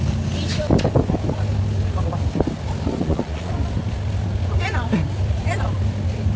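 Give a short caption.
Scattered voices and short shouts over a steady low hum.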